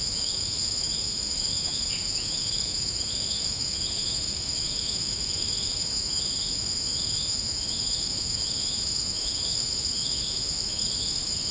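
Insect chorus: two steady high-pitched drones, with a shorter chirp repeating a little more than once a second beneath them. A brief pulsed call breaks in near the end.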